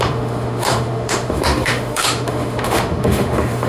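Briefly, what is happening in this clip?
Plastic front cover of an EnMotion automated touchless soap dispenser being pushed shut by hand: about a dozen irregular sharp clicks and knocks as the cover is pressed and meets resistance before it latches.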